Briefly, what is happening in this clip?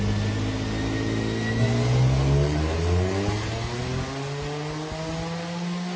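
BMW M4's twin-turbo straight-six, breathing through an aftermarket cat-back exhaust and downpipe, does two wide-open-throttle dyno pulls.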